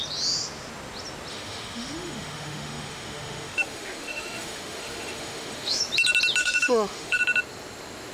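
Wild birds calling outdoors: quick whistled notes sliding up and down at the start and again around six seconds in, then a loud, rapid rattling call of clicky notes from about six to seven and a half seconds in.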